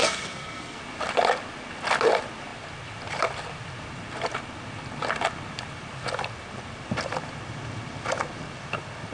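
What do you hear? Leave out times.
An American alligator's jaws crunching a turtle's shell to bits.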